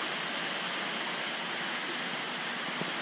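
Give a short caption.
Steady rushing of circulating water and bubbles in a large aquarium.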